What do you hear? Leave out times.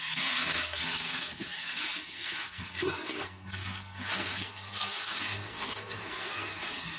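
Damp sand scraped and pressed by hand along the edge of a steel box lid, a gritty rubbing and scraping in irregular strokes.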